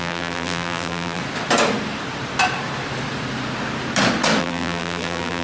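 Handling noises at a countertop microwave: a knock a little under two seconds in, a shorter knock about a second later, and two sharp clicks close together about four seconds in, the loudest of the lot. A low steady hum runs underneath.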